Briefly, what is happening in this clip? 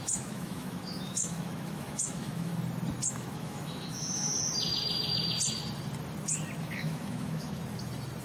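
Birds chirping: a short buzzy trill with sharp high chirps.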